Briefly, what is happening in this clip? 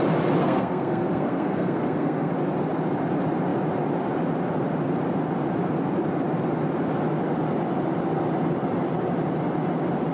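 Steady drone of jet aircraft in flight: dense rushing noise with a low hum.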